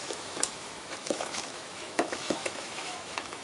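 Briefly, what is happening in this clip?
Scissors cutting through the sealing on a cardboard box.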